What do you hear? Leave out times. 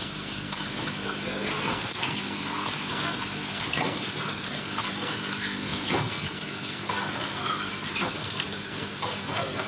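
Closed-end plastic zipper slider mounting machine running: a steady motor hum under continuous rapid clicking and clattering from its mechanism.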